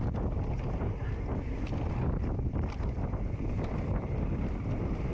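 Wind rushing over the microphone of a mountain bike descending a dirt trail at speed, with the tyres rumbling on the ground and frequent small clicks and rattles from the bike over bumps.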